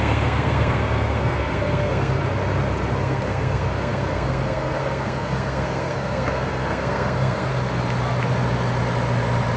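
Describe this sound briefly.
Farm tractor's diesel engine running steadily at low speed as it drives slowly past.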